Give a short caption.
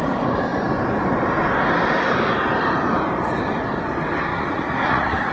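Radio-controlled model F-104 Starfighter jet in flight.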